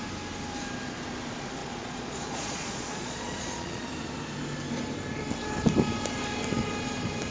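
Arriva DW-class double-decker bus with a Voith gearbox, drawing up and standing at the stop. Its diesel engine and driveline run with a steady hum and a thin whine. A burst of air hiss comes about two seconds in, and a few knocks and clatters come about two-thirds through.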